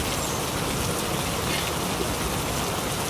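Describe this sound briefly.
Steady heavy rain falling on trees and nearby surfaces, a continuous even hiss, with a few sharper drips standing out.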